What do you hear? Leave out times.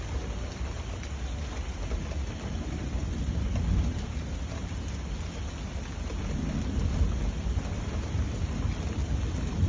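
Steady rain falling.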